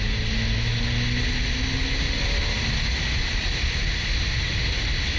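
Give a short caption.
Porsche 968's four-cylinder engine running under way, mostly buried in heavy wind rush on an exterior hood-mounted camera.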